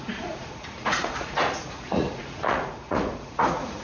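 Footsteps on hollow wooden stage boards: someone walking on at about two steps a second, six sharp knocks, some with a low thud.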